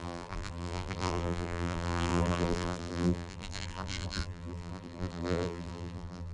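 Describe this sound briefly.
Irregular rustling, scuffs and knocks of a person in waders and swim fins moving about and handling a float tube and landing net.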